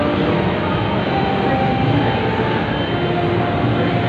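Steady hubbub of a busy indoor public space: an even, dense noise with brief faint tones scattered through it.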